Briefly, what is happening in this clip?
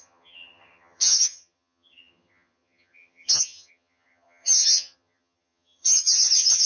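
Olive-backed sunbird calling.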